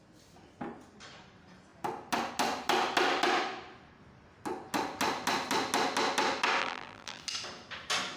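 Hammer striking the edge of a wooden bed panel: a single blow, then quick runs of blows at about five a second, with a few spaced strikes near the end.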